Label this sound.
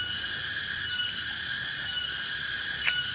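insects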